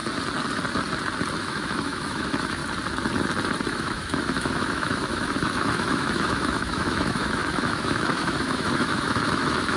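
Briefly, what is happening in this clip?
Heavy rain falling steadily, with a dense spread of close drop hits.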